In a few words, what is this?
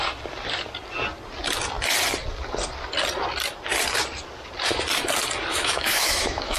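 footsteps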